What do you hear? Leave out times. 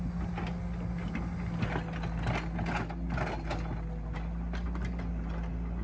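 Caterpillar hydraulic excavator's diesel engine running steadily under load, with frequent irregular knocks and clatter as the arm and bucket work.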